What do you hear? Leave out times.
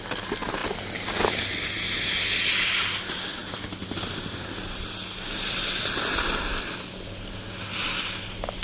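Skis hissing and scraping over groomed snow as the filming skier follows down the slope, the noise swelling and fading in waves, with a few sharp clicks and wind on the microphone.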